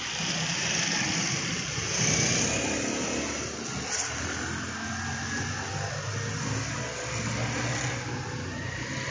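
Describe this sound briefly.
Street traffic: motorcycle and car engines running and passing.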